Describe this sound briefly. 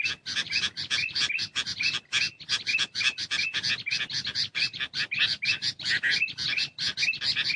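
Bulbuls chattering: a bird-trapping lure recording of sooty-headed bulbul calls mixed with ruby-throated (golden) bulbul calls, a dense run of rapid, repeated chirps.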